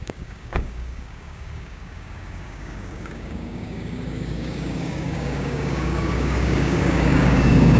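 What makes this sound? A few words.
passing car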